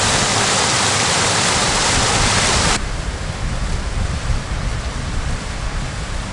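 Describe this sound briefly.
Water rushing down a stepped concrete spillway, a loud steady hiss.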